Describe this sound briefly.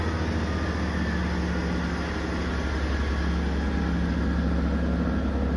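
Diesel multiple unit pulling out of a station: its underfloor diesel engines run with a loud, deep, steady hum under power.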